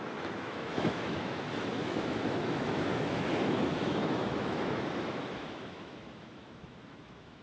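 Surf breaking on a beach: a wave rushes in, swells to its loudest midway and then drains away, with wind buffeting the microphone. A brief click sounds about half a second in.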